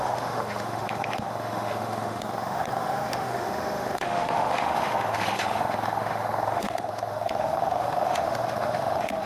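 Suzuki DR-Z400S single-cylinder four-stroke engine running at a steady speed, with sharp clicks now and then. Its throttle is stuck because the handguard was pushed into the handlebar.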